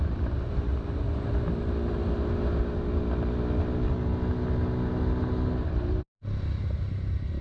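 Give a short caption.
Honda Grom single-cylinder four-stroke engines running at a steady cruise, with the engine pitch shifting up and down a few times as throttle and gears change.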